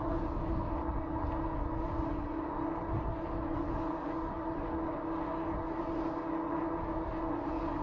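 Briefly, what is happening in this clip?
Steady whine of several held tones that never change pitch, from a bicycle riding at an even pace on smooth pavement, over a rough low rumble of wind on the microphone.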